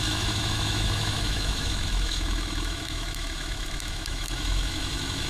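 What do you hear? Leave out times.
Toyota Lucida's turbodiesel engine running steadily, heard from a microphone mounted under the car while it drives, with road noise.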